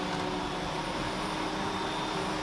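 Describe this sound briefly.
Field machinery working: the tractor and Goweil bale wrapper, with a heavy, uneven low rumble.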